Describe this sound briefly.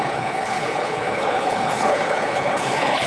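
Indoor basketball game: a basketball bouncing on the court and short high sneaker squeaks, over indistinct voices echoing through the large gym hall.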